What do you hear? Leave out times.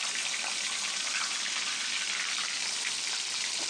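Cornstarch-dredged shrimp deep-frying in hot oil.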